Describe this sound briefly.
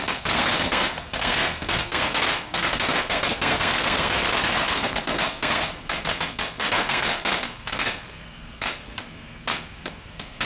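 Ground fountain firework hissing.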